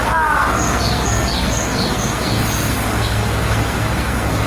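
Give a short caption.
Birds calling.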